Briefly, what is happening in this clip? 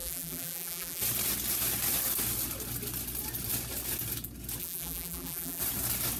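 Plastic bread bag crinkling in irregular bursts as it is handled and slices of bread are pulled out, with short pauses between bursts.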